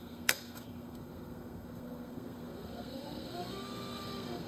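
Minn Kota Endura C2 trolling motor running in reverse through a PWM speed controller. After a click about half a second in, its whine rises in pitch from about two and a half seconds as the speed is turned up to full, then levels off near the end.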